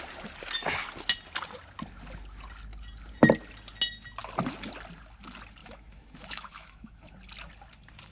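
Water sloshing and splashing as a person wades in a pond and tugs at something under water among submerged tree limbs. Scattered sharp knocks and snaps come through, the sharpest just under three and a half seconds in.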